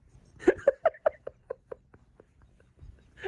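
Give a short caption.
People laughing in four bursts of quick repeated ha-ha pulses.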